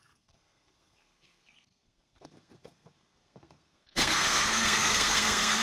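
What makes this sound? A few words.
blender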